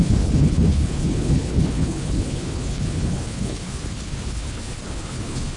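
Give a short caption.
Thunderstorm.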